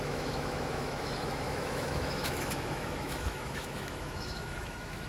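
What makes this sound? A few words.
ambient rumble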